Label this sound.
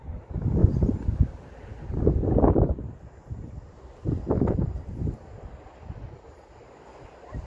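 wind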